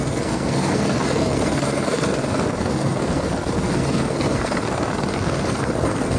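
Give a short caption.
Helicopter hovering in and landing, its rotor and engine making a steady, loud drone with a low hum held throughout. Gusty wind rumbles on the microphone.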